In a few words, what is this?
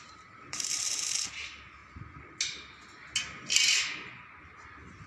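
arc welding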